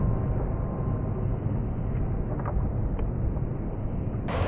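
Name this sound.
freight train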